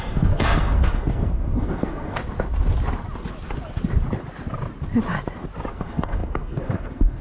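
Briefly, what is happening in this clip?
A horse's hoofbeats as it canters over grass.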